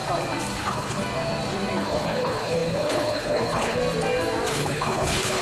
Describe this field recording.
Ambiente grabado en tiendas la vaquita de la castellana. Sonido tónico: música, voces, Señal sonora: paquetes, pasos, bolsas, viento, sonido de máquina lectora de precios. Equipo: Luis Miguel Cartagena Blandón, María Alejandra Flórez Espinosa, Maria Alejandra Giraldo Pareja, Santiago Madera Villegas, Mariantonia Mejía Restrepo.